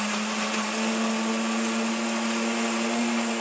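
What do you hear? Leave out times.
Omni Blender countertop blender running on high, its six-blade wet/dry blade chopping a whole grapefruit, strawberries, carrot, pumpkin seeds and water into a smoothie.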